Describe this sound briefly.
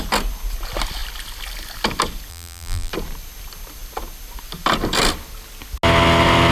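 A few knocks and clunks as the bow-mounted electric trolling motor is handled.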